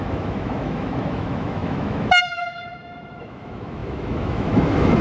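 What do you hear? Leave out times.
Trenitalia regional electric train arriving.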